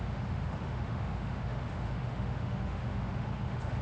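Steady low hum with a faint hiss of indoor background noise, unchanging throughout, with no distinct knocks or clicks.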